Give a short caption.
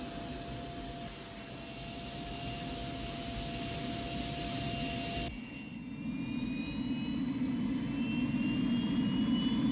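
F-104 Starfighter jet engine on a takeoff run. A steady whine over a rumble.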